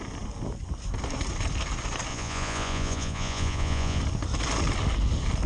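Mountain bike descending a loose, rocky gravel trail: wind rushing over the camera microphone and tyres crunching and clattering over stones, growing louder as the speed builds.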